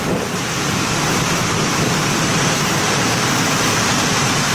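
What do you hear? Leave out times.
Freight train of open coal wagons and self-discharging wagons rolling past on the rails: a steady, even noise of wheels on track.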